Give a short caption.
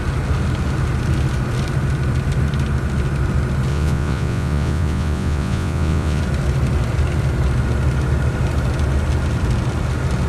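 Iveco Stralis 450 truck cruising at motorway speed, heard from inside the cab: a steady low drone from its 451 hp diesel engine at about 1500 rpm, with tyre and road noise.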